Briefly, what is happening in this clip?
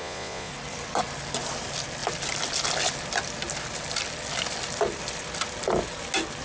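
Egg and canned tuna frying in a pan with a steady sizzle while the egg sets. Scattered short clicks and clinks of a spoon in a pot of ramen noodles come over it.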